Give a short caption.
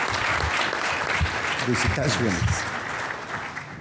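Audience applauding at the close of a talk.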